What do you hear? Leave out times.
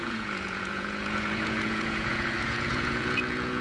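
Small single-cylinder Yamaha 150 cc motorcycle engine running at road speed, heard from the rider's seat over a steady rushing noise.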